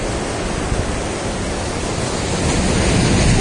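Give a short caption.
Sea surf breaking and washing over a rocky shore, a steady rush mixed with wind on the microphone.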